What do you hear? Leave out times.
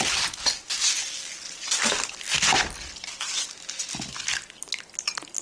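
Packaging crinkling and tearing, handled in irregular bursts of rustling.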